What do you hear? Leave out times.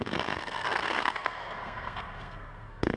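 Fireworks display with mines and low shells firing from the ground and bursting overhead.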